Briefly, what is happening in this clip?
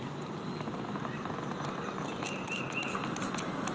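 A plastic trigger spray bottle being squeezed.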